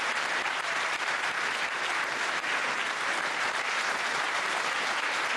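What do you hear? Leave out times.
A large audience applauding: dense, sustained clapping at a steady level.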